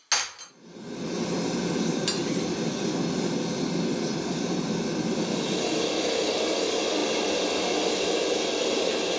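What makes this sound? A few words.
gas forge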